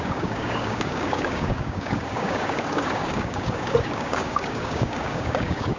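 Steady rush of a fast, choppy river current around a kayak riding through it, with scattered small splashes and ticks.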